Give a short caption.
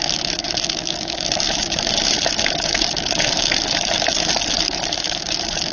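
Steady mechanical running noise of a handlebar-steered vehicle riding a dirt forest track, with frequent small rattles and clicks from the rough ground.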